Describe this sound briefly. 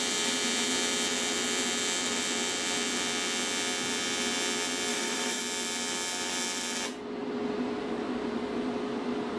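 AC TIG welding arc on aluminum from an AHP Alpha TIG 200X inverter welder, giving a steady, harsh buzz while the bead is laid.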